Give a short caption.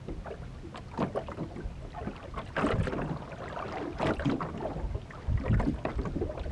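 Wind buffeting the microphone while small waves slap against the aluminum hull of a drifting fishing boat.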